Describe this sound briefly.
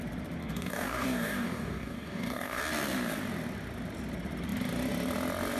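Bajaj Pulsar NS200's single-cylinder engine idling and being revved through an Akrapovic slip-on exhaust with its dB killer fitted.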